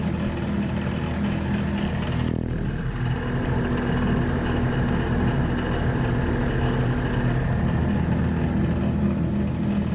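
15-inch drill press running steadily at 2400 RPM with a deliberately out-of-balance load on the spindle: a continuous low machine drone made of several steady tones.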